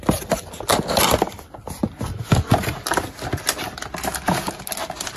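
The cellophane wrap and cardboard of a trading-card mega box being torn and peeled open: a run of crinkles, sharp clicks and snaps, loudest about one to one and a half seconds in.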